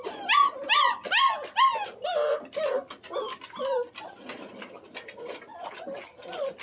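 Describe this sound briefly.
Standard poodle puppies whimpering and yelping.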